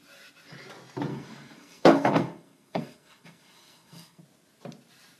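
Wooden drawer handled and set down on a wooden tabletop: one loud thunk a little over one and a half seconds in, then a couple of lighter knocks.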